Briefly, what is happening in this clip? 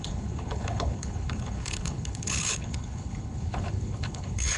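Light metallic clicks and jingling of a T27 Torx driver and the loose screws as the three screws holding a motorcycle's stock air cleaner cover are taken out.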